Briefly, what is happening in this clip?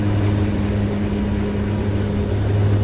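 Cabin noise of a DHC-8-Q400's PW150A turboprops at takeoff power: a strong, steady low propeller drone with tyre rumble on the takeoff roll, running on through liftoff into the climb.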